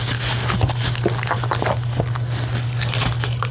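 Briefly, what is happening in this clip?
A miniature schnauzer and a West Highland white terrier biting and chewing pieces of cooked dog-food donut.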